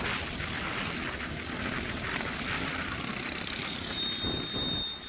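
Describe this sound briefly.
Motorcycles running at speed, with heavy wind rush buffeting the microphone of the riding bike.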